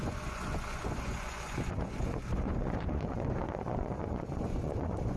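Wind buffeting the phone's microphone: a rough, uneven rumble without any clear engine note.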